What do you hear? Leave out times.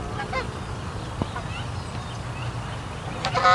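Geese honking.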